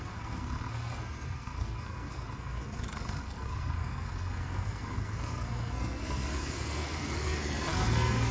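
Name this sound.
wheel loader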